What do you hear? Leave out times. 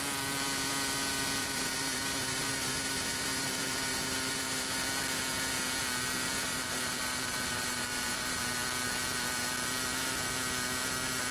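1947 Foster .29 model aircraft engine, a rotary-valve two-stroke converted from spark to glow ignition, running at speed on a test stand with a 9x6 propeller, as a steady loud buzz.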